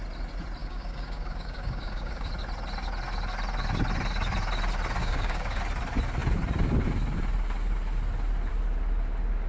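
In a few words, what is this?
bus engine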